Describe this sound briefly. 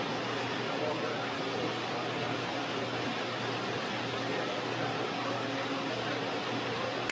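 Hydraulic oil press running: a steady, dense machine noise with a low hum.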